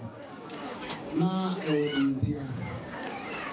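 A man speaking, with crowd chatter behind.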